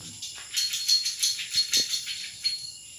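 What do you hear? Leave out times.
Puppies scratching, pawing and tugging at a bristly plastic floor mat: scattered small clicks and rustles.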